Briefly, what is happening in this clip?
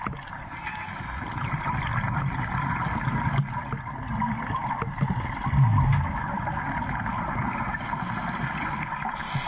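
Underwater sound of scuba divers' exhaled bubbles gurgling up in bursts, over a steady hiss and crackle of the water.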